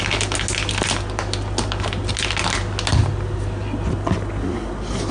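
Plastic flour bag crinkling and rustling as it is handled and poured from, a dense run of crackles for about three seconds, then a single knock, after which it goes quiet.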